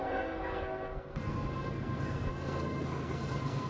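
Union Pacific diesel freight locomotive's horn sounding a steady chord that cuts off about a second in, followed by the low rumble and rail noise of the locomotives passing.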